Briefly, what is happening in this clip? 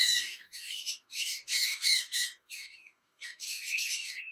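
Conures squawking: a fast run of short, harsh, rasping calls with brief gaps, a few of them longer and drawn out.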